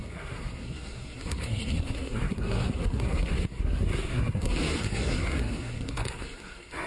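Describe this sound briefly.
Wind buffeting a helmet-mounted camera's microphone on a fast downhill mountain-bike run, under the noise of tyres through wet mud and puddles and the bike clattering over rocks and roots.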